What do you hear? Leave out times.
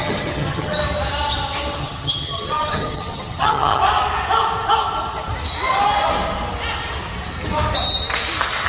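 A basketball being dribbled on a hardwood gym floor during play, amid indistinct voices of players and spectators in the gym.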